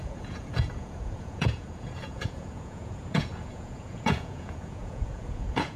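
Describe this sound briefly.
Digging hoe chopping into hard, stony soil.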